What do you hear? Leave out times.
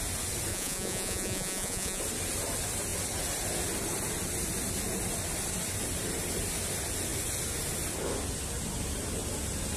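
Steady hiss of a pressure washer spraying water.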